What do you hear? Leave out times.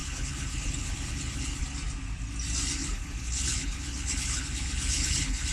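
Ural truck's engine running steadily under load as the truck wades through deep water, with the tyres churning and sloshing water.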